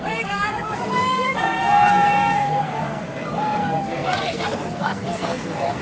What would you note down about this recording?
Games at a church picnic. Recorded on a Zoom H4n.